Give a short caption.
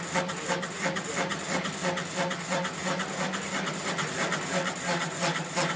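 WEISS WBL210D bench lathe running and turning a large rusty workpiece.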